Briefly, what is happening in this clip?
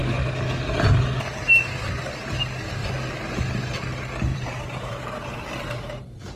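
Metal meat grinder working an ice cream cone through its auger and cutting plate: a steady mechanical grinding with a low hum and scattered sharp clicks and knocks.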